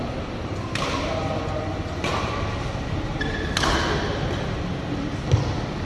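Badminton hall sounds: sharp racket-on-shuttlecock smacks about every second and a half, echoing in the large hall, with a few short squeaks and a low thud about five seconds in.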